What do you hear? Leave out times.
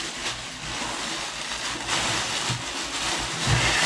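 Packaging being handled: cardboard box flaps opened with scattered crackles.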